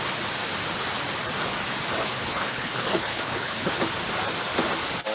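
A deer hide being pulled and worked by hand to soften it as it dries, with a few short slaps of hide about three, four and five seconds in, over a steady rushing hiss. Just before the end the sound cuts abruptly to a steady hum.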